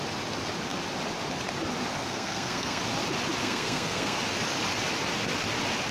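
Steady rushing of a waterfall: shallow water pouring over stepped rock cascades.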